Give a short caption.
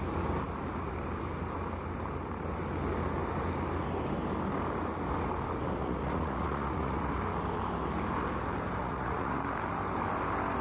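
Several North American T-6 Texan trainers taxiing, their Pratt & Whitney R-1340 nine-cylinder radial engines running steadily at low taxi power with propellers turning.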